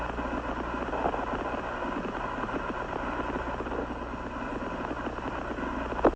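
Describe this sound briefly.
Apollo 11 air-to-ground radio from the lunar surface.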